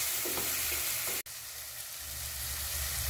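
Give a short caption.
Chopped onion and green capsicum sizzling in hot oil in a non-stick pan while a spatula stirs them, with short scraping strokes against the pan.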